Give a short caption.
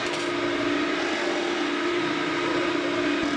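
Fish cake-making machinery running steadily, a constant mechanical hum of several held tones over a whirring noise.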